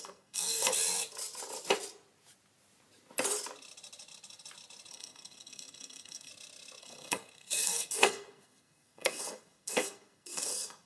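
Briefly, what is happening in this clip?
Homemade wooden useless machine run by small hobby servos, cycling several times: the toggle switch clicks, a servo whirs as the arm pushes up through the lid and flips the switch back, and the wooden lid clacks shut.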